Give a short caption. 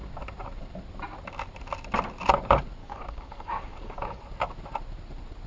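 Handling noises from an R/C boat's plastic hull and its wiring and connectors: scattered light clicks and knocks over a steady background hiss.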